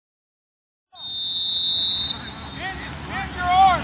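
A single shrill whistle blast, steady and about a second long, that starts after a moment of silence and cuts off sharply. Voices calling out follow.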